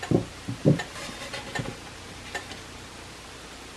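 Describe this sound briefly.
Scattered clicks and knocks of a silicone spatula and metal spoon against a pan as bagels are turned in a pan of hot water during boiling, with a few short splashy scrapes in between.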